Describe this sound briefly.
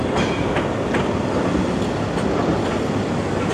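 Train running on its rails: a steady rumble with scattered sharp clicks of the wheels over the track.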